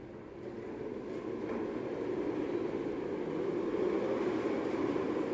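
Hoverboard rolling on a tiled floor: a low rumble of wheels that builds from about half a second in and eases near the end.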